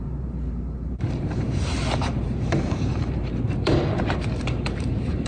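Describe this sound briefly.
Handling sounds of a laptop and notebook being taken out of a canvas tote bag and laid on a wooden table: rustling and small clicks.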